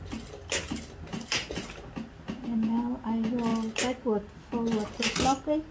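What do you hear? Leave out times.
Straight-stitch sewing machine sewing short, closely spaced stitches for a buttonhole in stop-start spurts.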